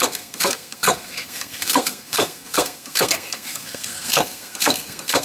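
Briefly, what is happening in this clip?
Knife slicing celery and carrots on a plastic cutting board.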